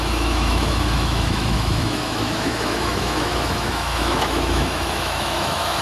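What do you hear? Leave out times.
Engine of a SCAG V-Ride II stand-on mower carrying a V-plow, running steadily as the machine drives across the lot.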